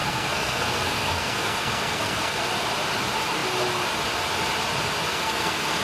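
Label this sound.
rushing noise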